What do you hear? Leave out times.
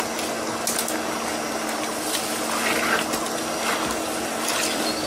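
Scattered light knocks and scrapes of a man climbing a tree trunk through vines, over a steady low hum.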